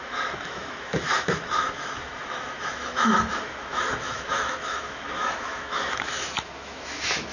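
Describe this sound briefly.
Heavy, uneven breathing with sniffs, broken by two short vocal sounds.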